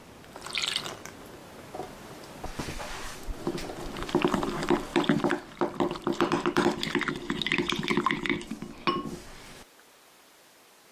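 Plant milk is poured into a glass bowl of vanilla pudding powder, then a metal spoon stirs the mixture with quick, repeated clinks against the glass. The clinking stops abruptly near the end.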